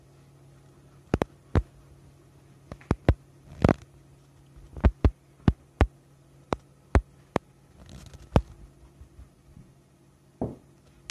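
A string of sharp, short knocks and taps at irregular intervals, well over a dozen, over a low steady hum.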